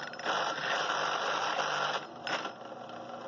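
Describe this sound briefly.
Drill press running with its bit cutting into a stainless steel dome, hard metal to drill. It gets louder in several bouts while the bit bites and drops back to the motor's steady hum each time the feed is eased off.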